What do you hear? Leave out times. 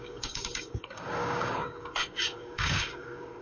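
Rapoo 7200M wireless mouse being clicked and handled.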